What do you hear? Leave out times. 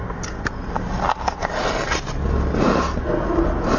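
A person eating loose freezer frost from a metal ladle, crunching it in irregular noisy bursts.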